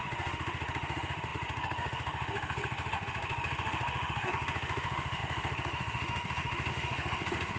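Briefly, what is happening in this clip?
Husqvarna TF 545P power tiller's petrol engine running steadily under load while its tines churn through soil.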